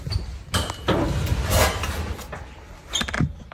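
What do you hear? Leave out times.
Scattered light knocks and clatter of handling.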